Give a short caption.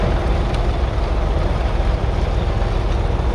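David Brown 770's 2.4-litre three-cylinder diesel engine running steadily under load as the tractor pulls a two-furrow mounted plough through the soil.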